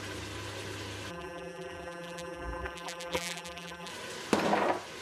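Lamb meat frying in oil in a pot over high heat, a steady sizzle with turmeric and spices just stirred in. A low hum under it stops about halfway through, then a single click and a brief louder noise near the end.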